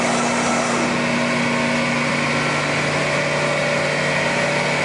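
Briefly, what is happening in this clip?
Hydraulic pump and motor of a 130-ton Accurpress CNC hydraulic press brake running steadily, a constant hum with several steady tones.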